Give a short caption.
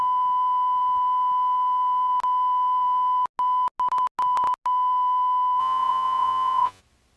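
Steady 1 kHz line-up tone recorded with SMPTE colour bars on videotape.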